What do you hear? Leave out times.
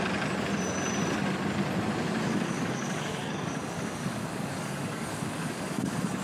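Busy street traffic beside a bus station.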